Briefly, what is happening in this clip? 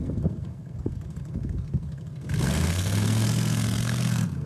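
Ford 302 V8 engine in a 1951 Ford F1 pickup running steadily, with three loud bursts of throttle as it is driven.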